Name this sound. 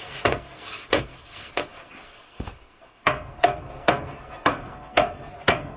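hammering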